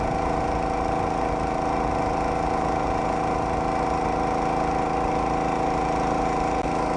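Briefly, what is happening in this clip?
Small engine of a homemade motorized rail cart running steadily at an even speed, holding one pitch throughout.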